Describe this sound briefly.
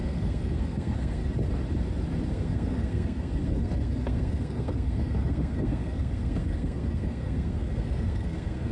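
English Electric V12 diesel engine of Class 37 locomotive 37075 working under power as it hauls a train, with wheel and rail noise.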